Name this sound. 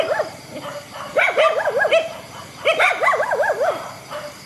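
dog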